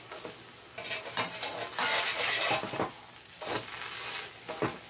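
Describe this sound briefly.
A vegetable pancake sizzling in oil in a non-stick frying pan, while a metal slotted spatula scrapes and presses against it and the pan.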